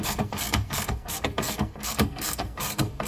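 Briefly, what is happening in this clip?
Ratchet wrench clicking in rapid runs as a seat belt mounting bolt is backed out.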